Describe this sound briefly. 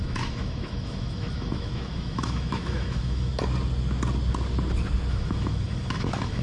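Tennis balls struck by racquets and bouncing on the court during a doubles rally: a series of sharp pops.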